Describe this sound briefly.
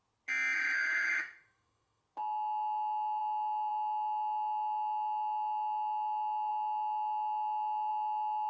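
Emergency Alert System tones.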